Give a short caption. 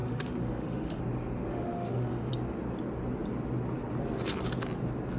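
Light handling noises of a glass perfume bottle being fitted into its cardboard presentation box: a few faint clicks and rustles.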